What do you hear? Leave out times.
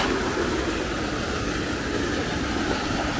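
Steady rushing of a creek swollen by typhoon rain.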